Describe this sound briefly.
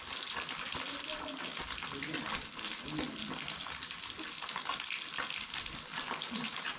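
Sea fish frying in oil in a wok over a wood fire, a steady crackling sizzle, over night insects chirping in a steady fast-pulsing trill.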